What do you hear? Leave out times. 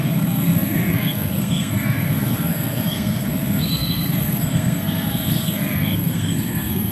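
Outdoor background.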